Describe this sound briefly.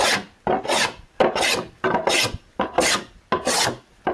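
Freshly tuned and sharpened metal hand plane taking quick, repeated strokes along a rough, saw-marked board.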